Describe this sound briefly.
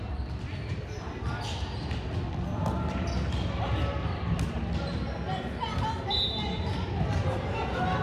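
Echoing sports-hall sound of volleyball play on a hardwood court: scattered thuds of balls being hit and bouncing on the floor, brief high squeaks of sneakers, and players' voices calling and chatting.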